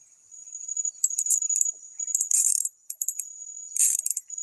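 Small spinning fishing reel being handled and cranked, giving short metallic rattles and clicks, as line is reeled in after a bite. Insects keep up a steady high chirring behind it.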